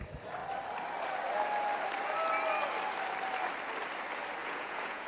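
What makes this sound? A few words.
audience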